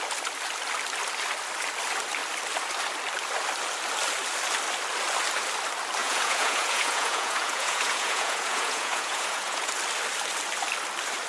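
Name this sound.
water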